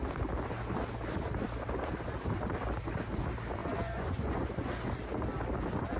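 Wind buffeting the microphone over the splash and rush of sea water against the hull of a small boat under way.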